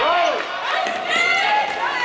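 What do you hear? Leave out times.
Live basketball game sound on an indoor hardwood court: sneakers squeaking in many short rising-and-falling chirps, a basketball bouncing now and then, and voices in the arena.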